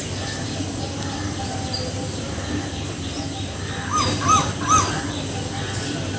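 Three short, arched animal calls in quick succession, over faint steady outdoor background noise.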